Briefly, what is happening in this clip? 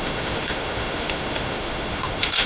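Thin metal foil being rubbed, pressed and crimped into shape by hand.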